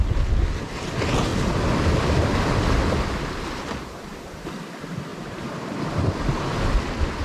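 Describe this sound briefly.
Wind buffeting the microphone on the deck of a sailboat at sea, over the rush of water along the hull. It rises and eases in gusts.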